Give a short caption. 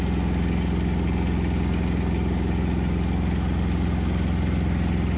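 Kubota compact tractor's diesel engine running steadily, heard close up from the operator's seat.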